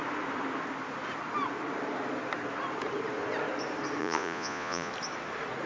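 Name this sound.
birds and cow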